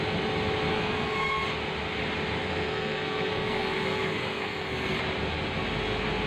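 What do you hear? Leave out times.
Sawmill saw running steadily with a constant hum while rough timber boards are fed through and ripped, with a few short knocks of wood against the machine.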